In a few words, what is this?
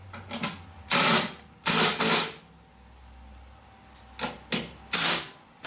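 impact driver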